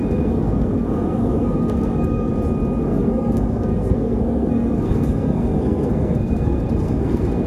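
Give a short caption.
Airbus A320 cabin noise heard from a seat over the wing.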